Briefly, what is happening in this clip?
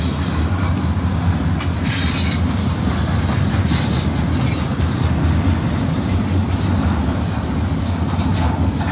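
BNSF double-stack intermodal freight train's well cars rolling past close by: a loud, steady rumble of steel wheels on the rails, with high wheel squeal coming and going several times.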